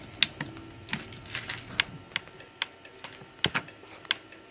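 Light, irregular taps and clicks of a phone being handled and tapped with fingers while it records, about fifteen over a few seconds, with one louder knock about two-thirds of the way through.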